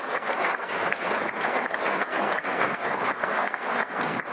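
Audience applauding steadily, many people clapping at once.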